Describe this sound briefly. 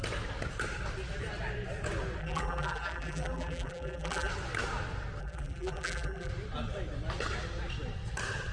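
Pickleball paddles striking a hard plastic ball during doubles rallies, sharp pops at irregular intervals, echoing in a large indoor hall.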